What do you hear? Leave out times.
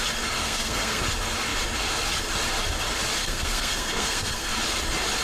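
Polyurethane spray foam gun spraying.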